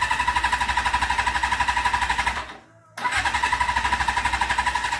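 A 1980 Suzuki GS550's electric starter cranking the inline-four engine: a whining starter with a fast, even chug of compression strokes. It stops for about half a second just under three seconds in, then cranks again, and the engine does not fire.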